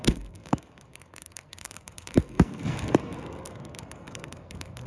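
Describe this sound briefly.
Believe 'Bigfoot' 25-shot salute cake firework firing.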